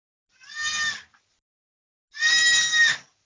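An animal calling twice in the background, a short call about half a second in, then a longer, louder one near the end.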